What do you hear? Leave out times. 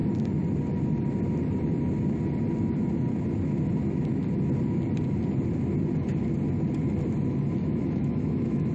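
Jet airliner's engines and airflow heard inside the passenger cabin during the climb: a loud, steady, deep rumble with a faint whine that slowly rises in pitch.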